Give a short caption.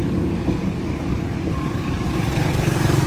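Motorcycle engine running with wind and road noise while riding.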